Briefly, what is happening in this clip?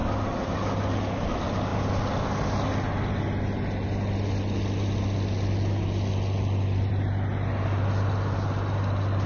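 New Holland Clayson 1530 combine harvester running while it cuts and threshes wheat: a steady low engine hum under the dense rush of the threshing machinery, growing gradually louder.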